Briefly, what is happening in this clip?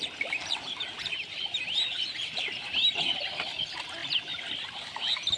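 Small birds chirping and twittering continuously. A faint steady drone comes and goes underneath.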